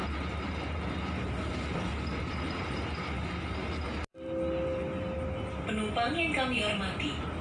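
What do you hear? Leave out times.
A passenger train running at speed, heard from inside the coach.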